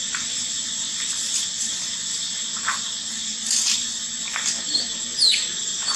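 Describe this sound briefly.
A steady, high-pitched drone of insects.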